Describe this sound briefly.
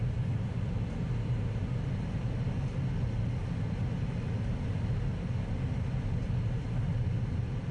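Steady engine and road noise inside a Jeep's cabin as it drives on a snow-covered road, a constant low rumble.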